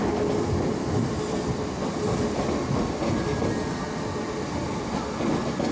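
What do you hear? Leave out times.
Southern Class 377 Electrostar electric multiple unit running along the tracks.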